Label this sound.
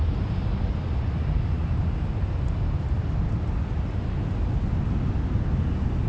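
jet aircraft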